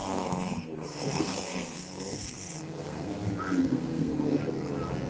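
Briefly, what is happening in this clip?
125cc four-stroke underbone race motorcycles accelerating out of a corner, their engines revving up in rising sweeps.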